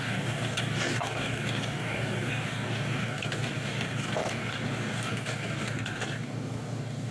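HO-scale model freight train rolling slowly along its track, its wheels giving a few irregular light clicks over rail joints above a steady low hum.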